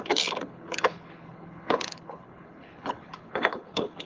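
Ratchet socket wrench clicking as it snugs a Torx bolt on a roof-rack crossbar foot: a quick run of clicks at first, then single sharp metal clicks about a second apart.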